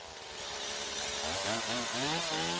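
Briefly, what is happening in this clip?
Stihl MS 170 two-stroke chainsaw cold-started on choke after three months unused.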